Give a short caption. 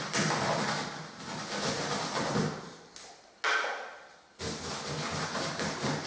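A paintbrush scrubbing diluted PVA onto rough, dusty bare plaster on a ceiling.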